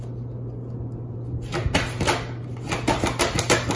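A tarot deck being shuffled by hand: a quick run of clicks and taps starting a little under two seconds in, coming faster and louder near the end.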